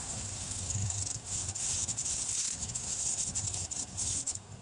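Flour being rubbed by hand through a fine stainless steel mesh sieve: a dry, scratchy hiss in uneven strokes, loudest a little past the middle, that dies away shortly before the end.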